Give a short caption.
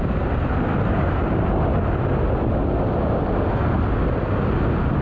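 Steady rush of wind and road noise from a car driving at speed, heaviest in the low end.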